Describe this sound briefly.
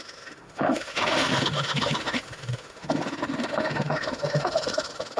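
Wooden pieces being handled on a wooden floor.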